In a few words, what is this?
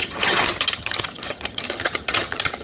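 plastic bag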